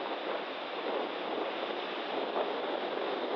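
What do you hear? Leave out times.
Storm surf on the Black Sea breaking along the beach.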